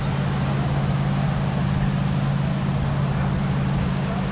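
A steady low mechanical hum that holds one pitch throughout, under a constant hiss.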